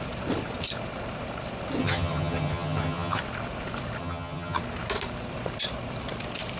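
Thick vegetable soup simmering in pots: sparse, faint pops and ticks from bursting bubbles, with one louder, low plop about one and a half seconds in.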